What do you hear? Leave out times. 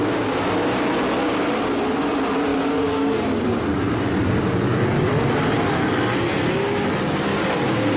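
Dirt-track Modified race cars' V8 engines running hard around the oval, several at once, their pitch rising and falling continuously as cars pass and lift and accelerate through the turns.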